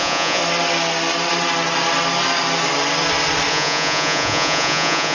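Electric motor and propeller of an RC model aircraft running at steady throttle: a steady, even-pitched buzzing hum.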